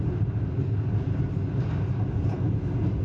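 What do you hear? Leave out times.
Passenger train rolling out of a station, heard from inside the coach: a steady low rumble of wheels on rails, broken by scattered sharp clicks and knocks as the wheels pass rail joints.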